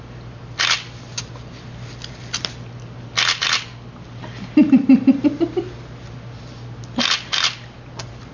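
Infant vocalising in a short run of pulsed 'ah-ah-ah' sounds that rise slightly in pitch, around the middle. Before and after it come a few short noisy smacks, in pairs, during the spoon-feeding.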